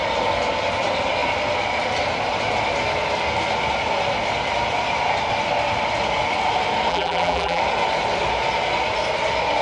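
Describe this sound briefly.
Model trains running on a layout, a steady mechanical running noise of small motors and wheels rolling on the track.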